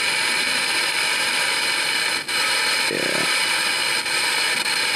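Steady radio static hiss from a receiver's speaker, with a brief low sound about three seconds in.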